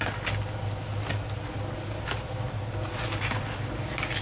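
Paper and card tags being handled: short rustles and light taps as the pieces are picked up and moved, a handful of times, over a faint steady low hum.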